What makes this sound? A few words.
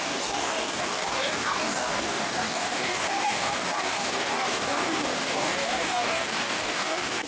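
waterfall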